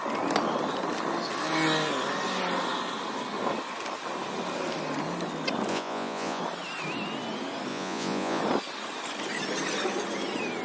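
City street traffic heard from a moving bicycle: a steady rush of traffic and wind noise as cars and motor scooters pass. Short engine tones rise and fall about one and a half seconds in and again near the end.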